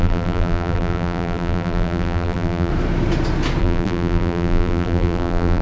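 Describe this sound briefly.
City bus engine running at standstill, heard from inside the passenger cabin: a steady low hum and rumble.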